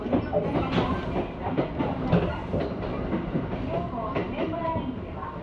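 Train running along the track, heard from inside the carriage: a steady rumble with wheels clicking over rail joints and points.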